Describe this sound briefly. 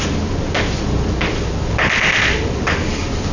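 Chalk on a blackboard: a few scattered taps and short scratchy strokes, over a low steady room hum.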